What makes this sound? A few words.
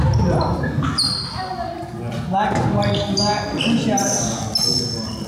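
sneaker squeaks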